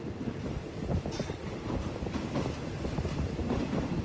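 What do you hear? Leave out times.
Passenger train carriage running along the track, its wheels clattering and the car rattling, heard loudly through an open window. Irregular sharp clicks from the wheels and the carriage stand out above the steady running noise.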